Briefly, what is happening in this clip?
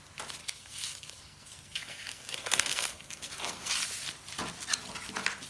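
Scissors cutting through a paper-backed sticker sheet: faint, irregular snips and crisp paper rustling.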